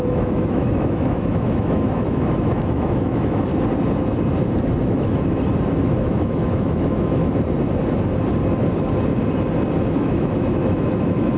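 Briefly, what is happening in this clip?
Airbus A320 jet engines at takeoff power heard inside the cabin from a seat over the wing: a loud, steady roar with a faint steady whine over it, as the airliner lifts off and climbs.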